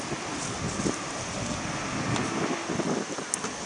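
Wind buffeting the microphone, an uneven low rumble over steady open-air background noise.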